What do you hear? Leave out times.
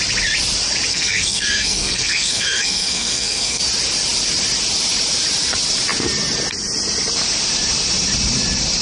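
Outdoor summer ambience: a steady high insect drone.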